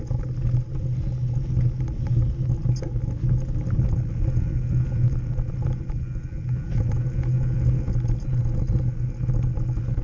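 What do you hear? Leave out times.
Mountain bike descending a dirt and rock trail at speed: wind rushing over the handlebar camera and tyres rumbling on the ground, with the bike clattering and rattling over the rough surface.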